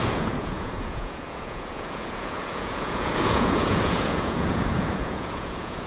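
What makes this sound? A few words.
ocean waves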